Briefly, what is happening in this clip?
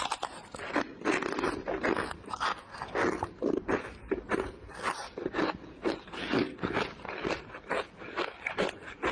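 Close-miked biting and chewing of big chunks of refrozen freezer frost.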